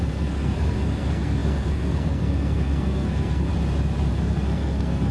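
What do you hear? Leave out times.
Engine of an open-cockpit light aircraft running steadily in flight, its drone mixed with wind rushing over the microphone.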